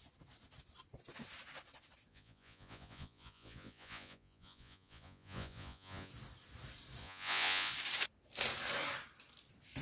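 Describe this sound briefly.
A wooden rolling pin rolling and rubbing over yeast dough on a floured wooden table, a soft steady scraping.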